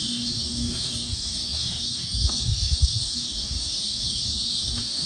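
Steady high-pitched chorus of insects, crickets or similar, with a few soft low thumps a few seconds in.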